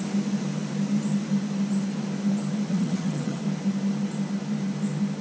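Motorcycle engine idling steadily, with a short high chirp repeating about every two-thirds of a second.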